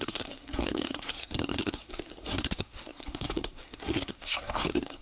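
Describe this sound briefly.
Ice cubes being bitten and chewed, close-miked at the mouth.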